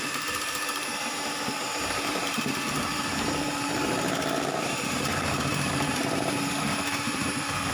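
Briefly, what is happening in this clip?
Electric hand mixer running steadily, its beaters whipping chilled cream in a stainless steel bowl. The sound gets louder and noisier in a few short stretches.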